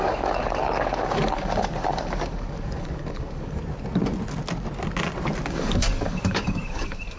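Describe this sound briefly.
Powered wheelchair driving into a van.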